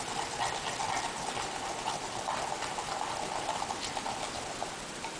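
A wooden stick stirring a thick glue and shaving-foam slime mixture in a glass bowl, with irregular light clicks of the stick against the glass. The mixture is thickening into slime as boric acid solution is worked in.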